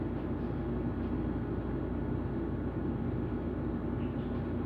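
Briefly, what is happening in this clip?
Window air conditioner running with a steady hum.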